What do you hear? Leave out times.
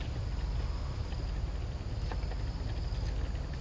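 Chorus of insects in the trees.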